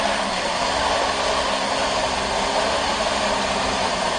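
Kawasaki X2 stand-up jet ski's two-stroke engine running steadily under way, mixed with the hiss of water and spray rushing past the hull.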